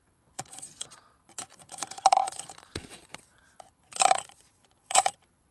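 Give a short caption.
Steel nails dropped by hand into a small plastic pot of nails, clinking and rattling against the nails already inside in a series of separate drops.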